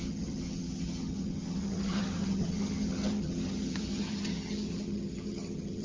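A steady low electrical hum, with a few faint soft ticks and knocks.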